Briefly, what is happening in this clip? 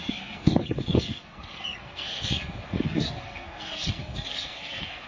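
Birds chirping over the fading rumble of a departing LHB-coach train.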